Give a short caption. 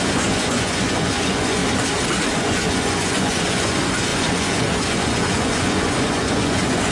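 Multi-chime steam whistle sounding a chord in two long blasts.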